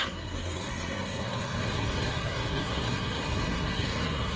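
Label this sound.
truck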